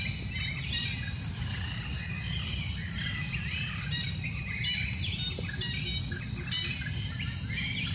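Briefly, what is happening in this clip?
Outdoor ambience of birds chirping: many short, quick chirps scattered throughout, over a steady low rumble and faint steady high tones.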